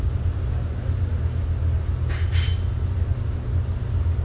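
Steady low hum with metal parts of a chiropractic table's drop rudder being handled. Brief light clinking of the metal handle pieces comes about two seconds in, and a single sharp click near the end.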